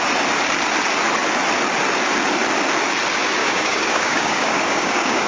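Seawater surging and foaming over shoreline rocks, a steady rushing wash.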